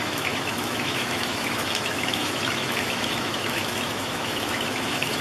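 Hot oil sizzling and crackling steadily in a cast iron skillet as cornstarch-battered squirrel pieces flash fry.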